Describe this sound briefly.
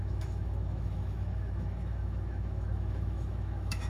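A steady low background hum.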